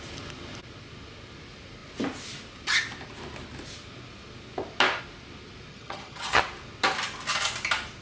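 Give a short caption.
Plastic shaker bottle and its screw cap being handled on a wooden counter.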